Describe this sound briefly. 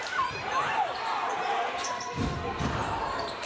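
Basketball dribbled on a hardwood gym floor, with repeated bounces, over the continuous chatter and shouts of a crowd echoing in a large gymnasium.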